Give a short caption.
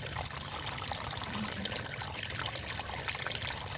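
A steady high hiss with no breaks, of the kind made by trickling water.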